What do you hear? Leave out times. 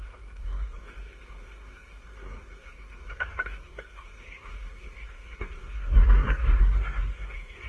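Water rushing and splashing along the hull of an RS600 dinghy under sail, in repeated louder surges as it hits waves, over a steady low rumble of wind buffeting the camera's microphone.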